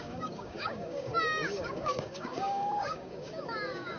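Players and spectators shouting and calling out during a kabaddi raid, with a few sharp high-pitched cries about one and a half seconds in.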